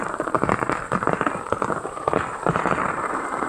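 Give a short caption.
Steady rain.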